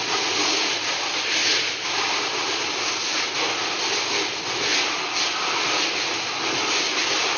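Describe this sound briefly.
High-pressure water jet spraying the plastic drinker lines and wet floor of a poultry house: a steady hissing rush of spray that wavers a little in level.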